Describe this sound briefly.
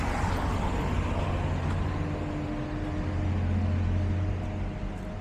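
Road traffic on a busy city street.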